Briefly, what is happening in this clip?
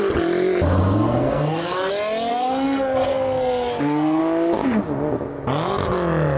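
Performance BMW M car engines with aftermarket exhausts, one after another, revving hard and accelerating through gear changes, the pitch climbing and dropping again and again, with abrupt switches between cars.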